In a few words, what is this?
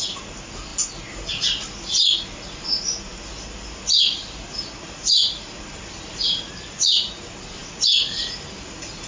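bird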